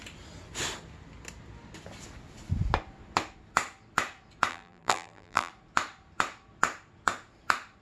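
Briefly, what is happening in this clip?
Cordless power tool run in short bursts on a dirt bike's rear axle nut, with metal clinks and knocks between.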